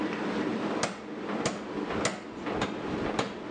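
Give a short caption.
Hundred-year-old 50-pound Little Giant mechanical power hammer running and striking a hot knife blade between its dies in rapid blows, forging the blade down to thickness.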